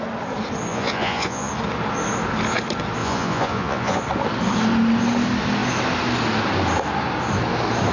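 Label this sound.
engine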